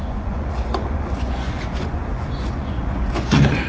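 Light rubbing and handling of a rubber 90-degree elbow coupler as it is worked onto a turbocharger's compressor inlet, over a steady low hum, with one loud thump about three and a half seconds in.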